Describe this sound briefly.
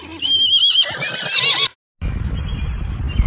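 Sheep bleating: two long wavering bleats over a low rumble of wind.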